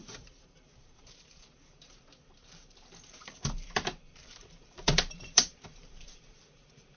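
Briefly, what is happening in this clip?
Gold metal briefcase of a Panini Flawless football box being handled.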